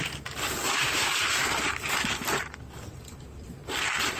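Dry beans rattling and shifting in a plastic tub as a ferret burrows and digs through them, in two spells of clattering with a short lull a little past two and a half seconds in.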